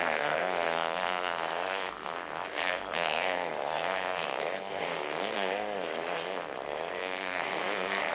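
KTM motocross bike's engine revving up and down again and again as the rider works the throttle over the track, its pitch rising and falling every second or so.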